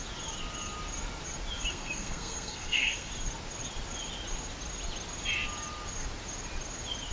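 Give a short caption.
African bushveld ambience.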